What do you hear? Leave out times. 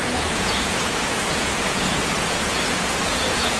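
Steady rain falling, an even hiss.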